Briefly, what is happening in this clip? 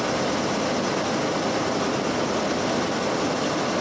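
Strecker sheeter, a reel-to-sheet cutting machine, running: a steady, loud machine noise with a faint high whine held on one note.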